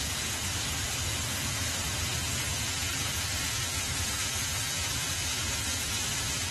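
Wok of seafood and vegetables simmering on a gas stove: a steady hiss of cooking.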